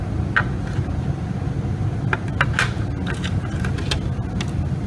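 Plastic casing of a Tenda wireless router being handled and turned over on a table: about six light clicks and knocks, the sharpest about two and a half seconds in, over a low steady hum.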